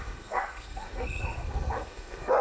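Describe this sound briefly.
Sled dogs barking and yelping, several voices overlapping.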